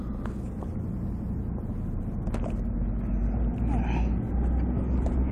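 City street traffic: vehicle engines and tyres making a steady low rumble, which grows a little louder about three and a half seconds in as a vehicle drives by.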